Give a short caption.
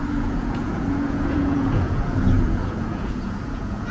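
A car driving slowly past on a narrow cobbled street.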